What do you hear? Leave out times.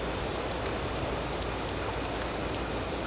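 Outdoor bush ambience: an even hiss with many faint, short, high chirps scattered through it and a steady thin high tone.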